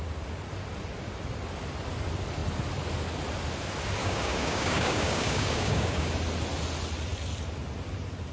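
Waves washing against shoreline rocks, with one larger wave swelling to a rush about halfway through and then draining away, over a steady low rumble.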